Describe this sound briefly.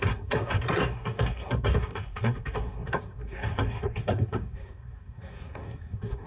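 Irregular knocks, bumps and rustling from a person wedged inside a sink cabinet, working up behind the sink and handling the faucet's mounting parts.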